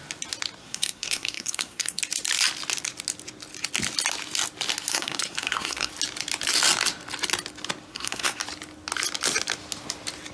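Foil wrapper of a Pokémon trading card booster pack crinkling and tearing as it is opened by hand. The crackling comes in irregular clusters, loudest about a third of the way in and again past the middle.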